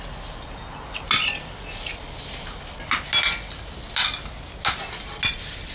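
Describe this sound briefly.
Metal cutlery clinking and tapping against plates and dishes as people eat: about a dozen scattered sharp clinks, a few with a short ring.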